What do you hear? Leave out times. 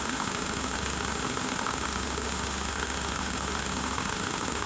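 Stuart S50 model mill engine, a single-cylinder horizontal engine, running steadily and fast on compressed air, its exhaust beating in a quick even rhythm. It sounds a lot healthier, the knocking from the piston gone now that the cylinder has more oil in it.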